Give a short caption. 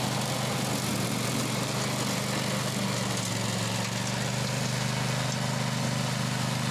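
Grillo Climber ride-on brush mower running steadily at working speed while cutting tall grass, its engine giving a constant drone with a level hum.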